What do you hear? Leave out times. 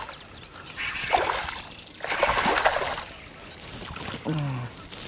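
Hooked largemouth bass splashing and thrashing at the surface beside the boat as it is played in, in three or four short splashes.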